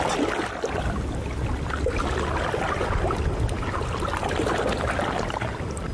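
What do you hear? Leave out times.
Shallow seawater trickling and lapping among rocks on a tidal shore, with scattered knocks and splashes.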